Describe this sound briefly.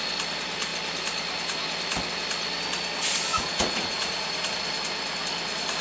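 Fire truck's diesel engine running steadily at idle after the truck pulls up.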